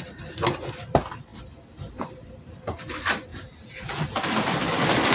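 Packaging being handled: a few light taps and rustles, then plastic packaging crinkling steadily over the last second or so.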